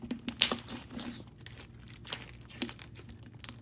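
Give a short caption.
Thick, glossy slime with foam beads being handled and pressed, giving irregular short crackles and sharp pops.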